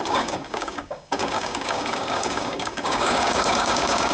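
Bernina sewing machine stitching a seam: a few handling knocks, then the machine starts about a second in with a fast even rhythm. It runs faster and louder from about two and a half seconds in.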